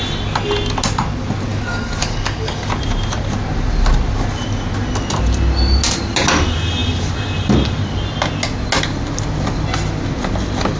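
Irregular clicks and taps of a small screwdriver working screws out of a Lenovo G550 laptop's plastic base, with the screws and the case being handled. The sharpest clicks come about six and a half and eight and a half seconds in.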